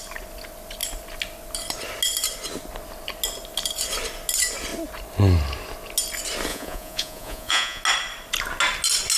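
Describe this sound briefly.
Metal chopsticks clicking and scraping against plates while food is eaten.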